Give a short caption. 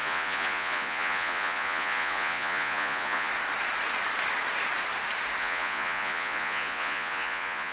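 Sustained audience applause, a steady, dense clapping that holds at an even level without letting up.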